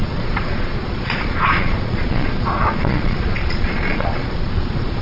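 Steady low hum of room and recording noise, with a few faint clicks and soft, indistinct sounds.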